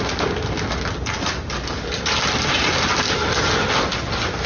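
A plastic bag and paper inserts crinkling and rustling as they are handled: a run of small crackles, busiest in the middle.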